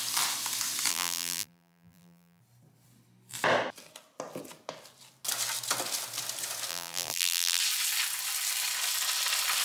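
Kitchen sounds in quick succession: a knife chopping herbs on a wooden cutting board with rapid clicks, then potatoes being mashed in a metal bowl, then a salmon fillet sizzling steadily in an oiled frying pan near the end.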